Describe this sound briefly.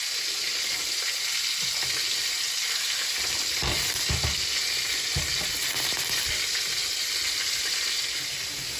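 Whole long eggplants charring directly over a gas stove burner: a steady sizzling hiss from the skins.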